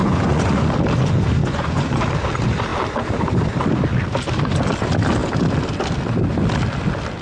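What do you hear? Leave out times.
Mountain bike rolling down a rocky trail: tyres crunching over loose stones and the bike rattling with a constant stream of small knocks, with wind rushing over the microphone.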